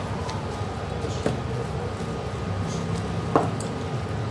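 Spatula stirring and scraping a thick, wet onion-tomato masala around a metal pot, with a soft squishing of the mixture. The spatula knocks against the pot a couple of times, most sharply about three and a half seconds in.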